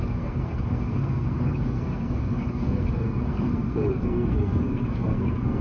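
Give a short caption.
Crickets chirping steadily in a fast repeating pattern, over a continuous low rumble.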